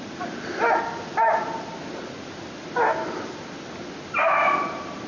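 Beagles baying as they run a rabbit's track: about five separate calls, the second the loudest and the fourth longer and drawn out.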